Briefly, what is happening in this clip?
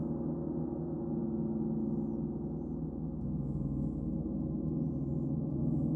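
Large bronze gong beaten repeatedly with soft round-headed mallets.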